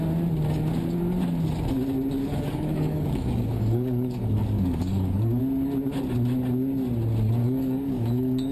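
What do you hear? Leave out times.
Peugeot 206 RC Group A rally car's four-cylinder engine at race pace, heard from inside the cabin, its revs rising and falling repeatedly through gear changes and lifts.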